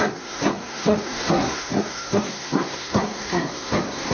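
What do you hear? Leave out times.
Steam locomotive 9351, a GWR 2-6-0, starting its train.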